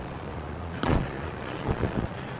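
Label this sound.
percussion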